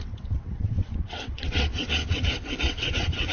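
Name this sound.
rasping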